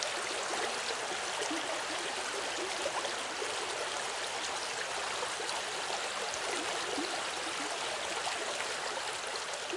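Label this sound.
stream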